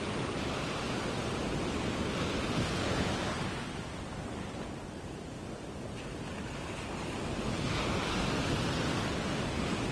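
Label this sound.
surf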